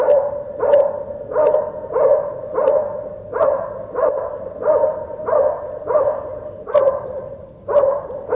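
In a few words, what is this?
dog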